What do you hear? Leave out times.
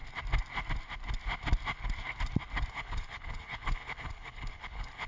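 Wind buffeting the camera microphone, with a dense low rumble of irregular thumps from footsteps on a stony mountain trail.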